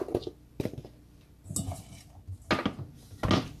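Halved Brussels sprouts being set down one at a time on a metal baking tray: a few scattered light taps, with a sharper knock about three and a half seconds in.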